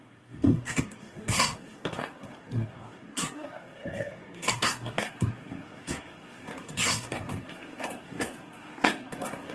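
Irregular metal clicks, clinks and taps from dismantling a table fan motor: long through-bolts being drawn out and the end cover worked off the motor housing.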